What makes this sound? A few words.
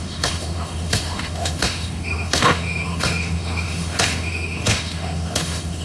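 cement mixer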